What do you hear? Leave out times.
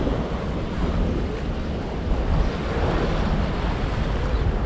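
Wind buffeting the microphone over a steady wash of sea surf, with a heavy low rumble throughout.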